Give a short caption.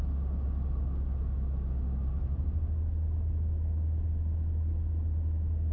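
Cabin noise of a moving car.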